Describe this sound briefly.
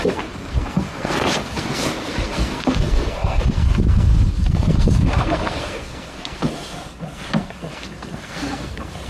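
Scattered knocks and clicks of rod, reel and boots on a bass boat's deck while a hooked bass is being played.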